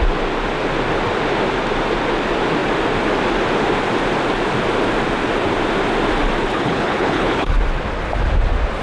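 Steady rushing of a shallow, rocky river running over stones. It cuts off abruptly near the end, leaving quieter low rumbling.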